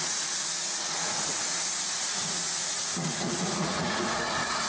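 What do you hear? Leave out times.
Steam hissing steadily from the Fletcher Jennings 0-4-0 tank engine Captain Baxter.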